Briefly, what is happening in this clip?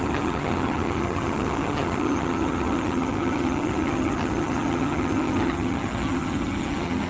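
Cat E120B excavator's diesel engine running steadily: a constant low drone, with a higher hum that swells and fades a few times.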